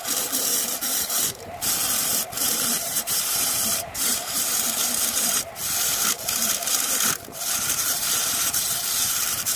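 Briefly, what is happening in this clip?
Wood lathe running with a hand-held scraping tool cutting the rim of a spinning glued-up bowl blank of sonokeling and petai jawa wood, a steady rasping hiss over the lathe's hum. The cutting breaks off for a moment several times.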